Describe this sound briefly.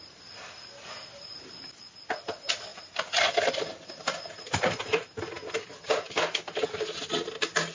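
Plastic parts of an LED ceiling light being handled and fitted back together: irregular clicks, taps and rustling, with a few sharper clicks.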